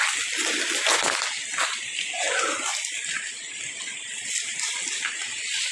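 Rain falling steadily on the forest canopy and leaf litter, a constant hiss, with footsteps rustling through wet leaves in the first few seconds. A single sharp click about a second in.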